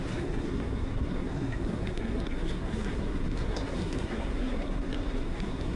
Amble Pier, Morpeth, UK - pattering waves ... up ..? and back ..?
Amble pier ... pattering waves ... waves producing a skipping effect by lapping metal stancheons that separate the main stream from a lagoon ... recorded using a parabolic reflector ...